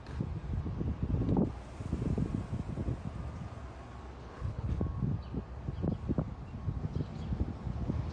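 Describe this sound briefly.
Wind buffeting an outdoor phone microphone.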